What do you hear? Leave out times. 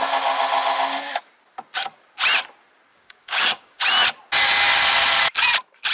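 Cordless drill boring pilot holes into wooden planks.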